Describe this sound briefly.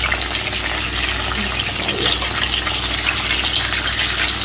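Eggs frying in a nonstick frying pan, a steady sizzle, with now and then a light scrape or tap of a wooden spatula against the pan.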